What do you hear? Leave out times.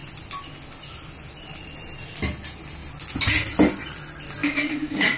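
Metal utensils clink and knock against steel cookware, about seven separate strikes, some with a short ringing tone. Under them is a faint steady sizzle of adai batter cooking on a hot tawa.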